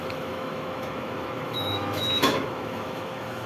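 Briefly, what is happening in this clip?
Prestige induction cooktop's control panel beeping as it is switched off.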